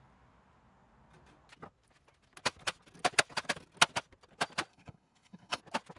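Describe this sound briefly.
Brad nailer firing into wood.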